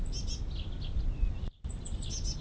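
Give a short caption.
Songbirds singing in the background: a steady high twittering chorus.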